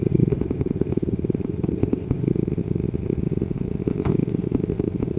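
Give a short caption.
Enduro dirt bike engine under way heard from the bike itself, muffled, its revs rising and falling as the throttle is worked over rough woodland track. Frequent short clatters and knocks from the bike going over the ground run through it.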